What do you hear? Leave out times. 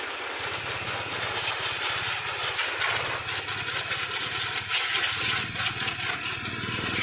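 A pressure washer spraying water, with a steady hiss from the jet throughout.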